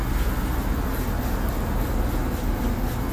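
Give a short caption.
Electric hair clippers running with a steady low buzz as they shave a scalp down close to the skin.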